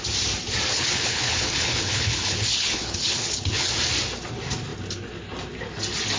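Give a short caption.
Rice being washed by hand in water.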